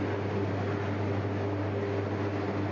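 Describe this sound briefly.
Steady, loud din of a steel melting shop while a crane-held ladle pours molten steel into another ladle: a deep hum with a few steady tones, under a rushing noise.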